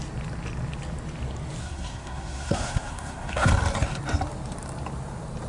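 A kitten eating grilled meat from a skewer, with a sharp knock close by about two and a half seconds in and a short kitten call a second later, over a steady low hum.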